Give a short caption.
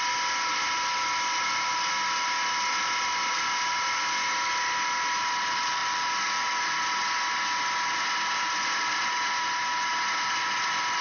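An 18.5 kW Tesla-type bladeless disc sand pump (five discs, 20 mm gaps) running steadily under load with a high multi-tone whine, over the hiss of sandy water pouring from its outlet hose into a steel barrel.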